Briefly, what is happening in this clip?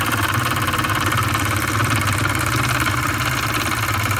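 Steady motor hum from a motorized display turntable slowly rotating the model, with a few faint ticks.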